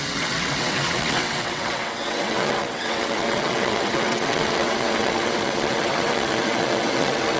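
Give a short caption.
Large six-rotor agricultural spraying drone with 30-inch propellers in flight, its rotors giving a steady drone whose pitch wavers up and down as the motors adjust.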